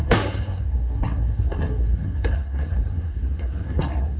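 A sharp click a moment in, then several fainter clicks and taps as a screwdriver works screws out of a truck door's armrest, over a steady low hum.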